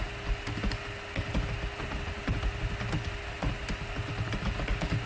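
Typing on a computer keyboard: a run of irregular key clicks, with a faint steady hum underneath.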